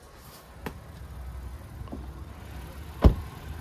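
A pickup truck's door shut with one loud, solid thump about three seconds in, after a couple of light clicks, over a low rumble.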